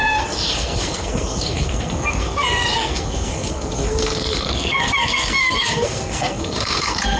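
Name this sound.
animal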